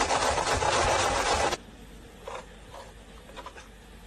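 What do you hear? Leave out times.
A red onion being coarsely grated on a stainless steel box grater.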